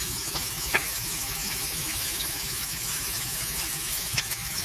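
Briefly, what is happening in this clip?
Atlantic herring frying in oil in a pan: a steady sizzle, with a few light clicks as a fork touches the pan.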